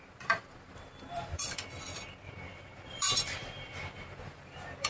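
Four light clinks of tableware, spaced a second or two apart, the loudest a little over three seconds in.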